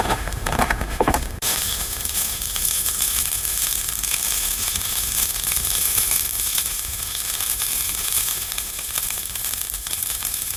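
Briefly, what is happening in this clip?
Food sizzling over a small wood fire, with fine crackling throughout.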